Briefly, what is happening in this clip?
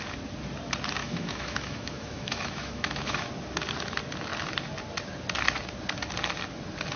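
Plastic 3x3 Rubik's cube being turned by hand: a quick, irregular run of clicks as its layers snap round, turn after turn.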